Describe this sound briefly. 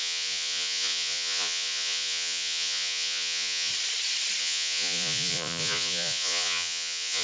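Sausage and ham frying in a pan with a steady sizzle.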